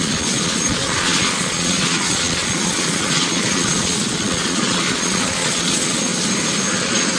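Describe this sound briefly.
Eurocopter EC130 helicopter's turbine engine running steadily on the ground: a constant whine with one thin high tone over an even rush of noise.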